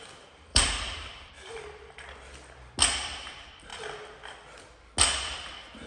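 A loaded barbell with bumper plates hits the gym floor three times, about two seconds apart, between reps of power cleans. Each thud is followed by a ringing rattle of the bar and plates.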